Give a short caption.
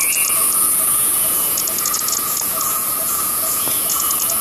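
Tropical forest ambience: steady high insect hiss and drone.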